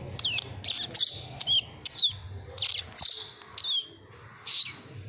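A young house sparrow chirping repeatedly: about nine short, high chirps, each falling in pitch, in an uneven run that stops about four and a half seconds in.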